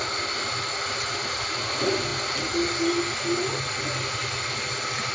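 Steady hum and hiss of background machinery or room noise, with faint short wavering tones. It cuts off suddenly at the end.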